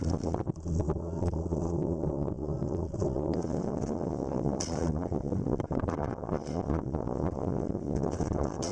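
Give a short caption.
Wind buffeting the microphone on the open deck of a sailing ship under way, a dense steady rush.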